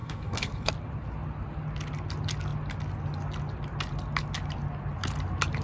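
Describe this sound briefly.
A puppy pawing and lapping at water in a plastic bowl, with a run of small splashes, slurps and clicks.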